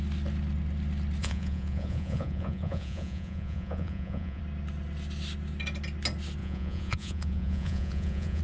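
A 2019 Toyota Tundra's V8 idling steadily close by, a deep even rumble. Light metal clinks and taps come and go on top of it from about one to seven seconds in, as hitch hardware is handled at the back of the truck.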